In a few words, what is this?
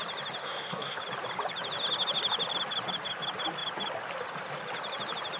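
cricket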